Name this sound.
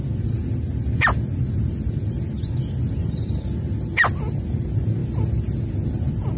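francolin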